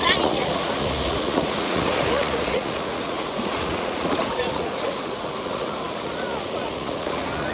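Shallow sea surf washing and churning around the camera, with wind rumbling on the microphone. Faint voices are heard in the background.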